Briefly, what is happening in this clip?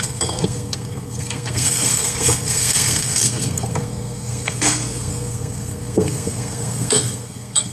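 Manual label applicator in use on tapered glass candle jars: irregular sharp clicks and glass clinks as jars and metal rollers knock together.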